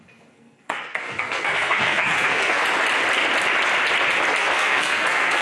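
Audience applauding, breaking out suddenly about a second in and keeping up steadily.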